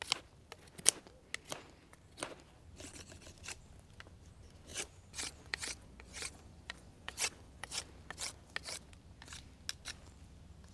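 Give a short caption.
Knife cutting wild mushrooms by hand.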